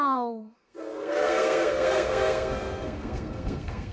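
A short pitched tone rises and falls; then, about a second in, a steam locomotive whistle sounds a chord of several notes over hissing steam for about two seconds, followed by continuing steam hiss and rumble.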